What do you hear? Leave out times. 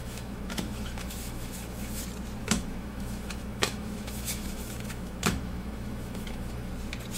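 A stack of 2024 Bowman baseball cards being flipped through by hand, one card at a time.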